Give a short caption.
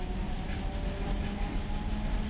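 Old FVV tram running, heard from inside the car.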